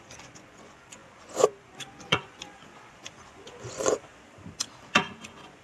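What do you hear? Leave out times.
A person eating from a metal spoon.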